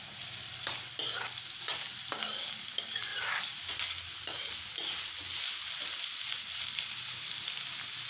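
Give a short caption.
Chopped onions sizzling steadily in hot oil in a non-stick kadhai, stirred with a steel spoon that clicks and scrapes against the pan many times.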